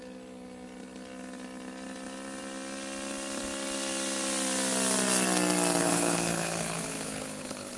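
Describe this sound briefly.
Gasoline engine of a 42% scale Solution XX RC biplane in flight.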